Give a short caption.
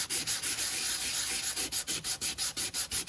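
Sandpaper rubbed by hand over hardened air-dry clay coasters in quick, short back-and-forth strokes, with a few brief pauses.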